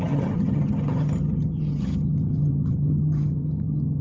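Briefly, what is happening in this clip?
An engine idling steadily: a low, even drone with a fine, regular pulse.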